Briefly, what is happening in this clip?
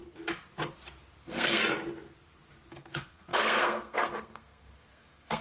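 Small magnetic balls snapping together in irregular sharp clicks, mixed with longer rasping rattles as clusters of balls are rolled and rubbed against one another.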